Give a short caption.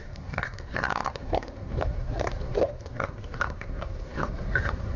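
Close-up crunchy biting and chewing of hard white pieces of food.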